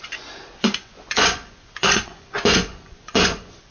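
Hammer stapler struck about five times, roughly two-thirds of a second apart, each blow driving a staple through plastic vapor barrier into the wooden framing at the base of the wall.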